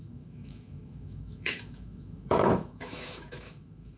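Wire nips snipping the wired artificial boxwood garland once, a sharp click, then a louder knock about a second later and a brief rustle of the garland.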